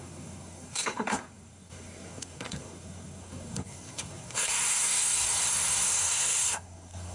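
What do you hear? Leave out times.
Cordless drill spinning a socket to back out small bolts from a lawnmower engine.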